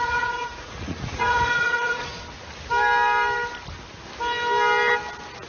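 Car horn sounding in five short, evenly spaced blasts, about one every second and a half, each lasting roughly two-thirds of a second.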